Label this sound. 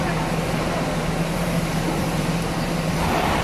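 machinery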